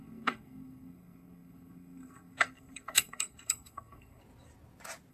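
Scattered light clicks and taps from handling a disassembled steel garage lock mechanism with a cross-shaped keyway, with a quick run of clicks about three seconds in.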